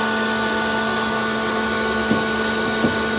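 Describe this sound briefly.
INVT 7.5 kW variable-frequency drive starting a solar water pump.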